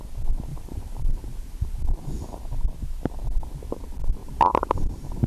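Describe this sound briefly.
Human stomach gurgling and rumbling, picked up close through a stethoscope microphone on the belly: digestion sounds a few hours after a meal. A steady run of small gurgles.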